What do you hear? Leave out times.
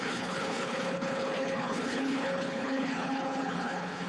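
JCB tracked excavator working: a steady engine whir with a held whining tone over it.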